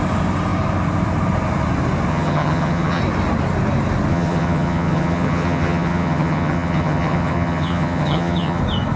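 Marksan K-BOS MS1200 combine harvester running steadily as it harvests rice. Four short high chirps come near the end.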